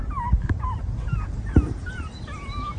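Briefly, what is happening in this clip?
Tiny Pomeranian puppy whimpering.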